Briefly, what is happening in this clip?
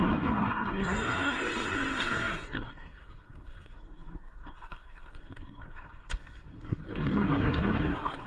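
Scuba diver breathing through a regulator underwater.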